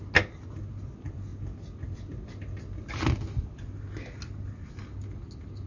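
Small screwdriver and tiny screw clicking against the plastic and metal parts of a scale-model car door, with three sharp clicks at the start, then a short scrape near the middle as the door part is handled, and faint ticks after.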